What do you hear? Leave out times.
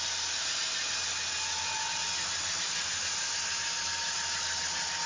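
A line of diesel-electric freight locomotives (Cotton Belt, Southern Pacific and Union Pacific units) passing close by, their engines running under load as they pull upgrade, with a steady low drone and a high whine on top.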